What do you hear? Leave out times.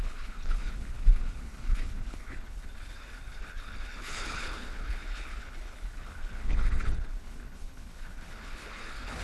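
Wind buffeting the microphone with a steady low rumble, over the wash of small ocean waves breaking and running up the beach, the surf swelling louder a few times.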